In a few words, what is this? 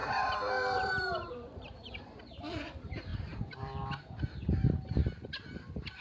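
chick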